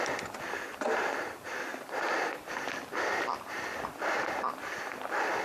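Cyclist breathing hard and fast while climbing a steep hill, in quick rhythmic breaths. A sharp click about half a second in is the loudest sound, and a few lighter clicks follow.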